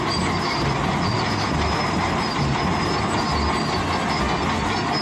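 Vintage pull-type combine harvester running while it cuts wheat, its reel, cutter bar and threshing works making a steady, dense mechanical noise that does not let up.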